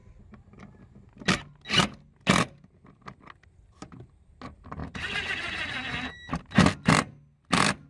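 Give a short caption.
Cordless drill with an 8mm socket tightening the small bolts of the clamp strap around a frame-mounted fuel pump.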